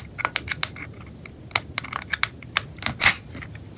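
A run of small sharp clicks of metal and plastic as a hex bit on an extension is fitted into the bit holder of a Parkside PASD 4 B2 cordless screwdriver, with one louder click about three seconds in.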